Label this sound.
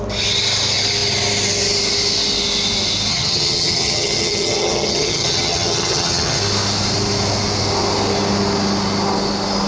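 quadcopter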